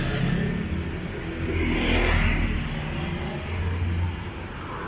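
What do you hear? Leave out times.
Road traffic.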